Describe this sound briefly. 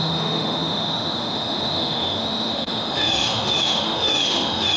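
An insect trilling on one steady high pitch in woodland.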